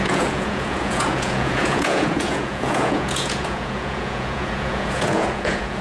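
Rummaging through a cardboard box of cables: scattered rustles, scrapes and knocks of cords and plugs being moved around, loudest about two seconds in and again near the end.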